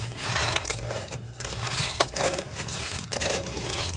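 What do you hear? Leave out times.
A metal spoon scraping cooked rice out of a metal cooking pot: irregular scrapes and clinks of metal on metal.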